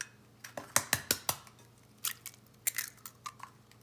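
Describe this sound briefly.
Eggs being cracked into a glass mixing bowl.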